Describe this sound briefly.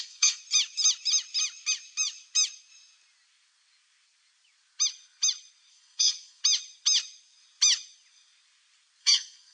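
Buff-necked ibises calling.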